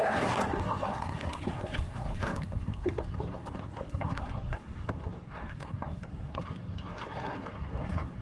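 Stand-up paddle strokes through calm water: the blade dips, pulls and drips in small irregular splashes and sloshes. A louder burst of splashing and knocking comes right at the start.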